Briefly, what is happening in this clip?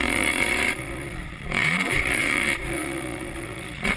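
Off-road race engine at racing pace, heard from the on-board camera: the revs climb and fall again and again with throttle and gear changes.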